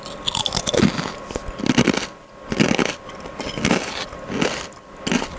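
Close-miked chewing of crunchy potato chips, with a soft crunch about once a second.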